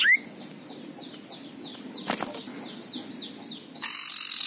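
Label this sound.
common iora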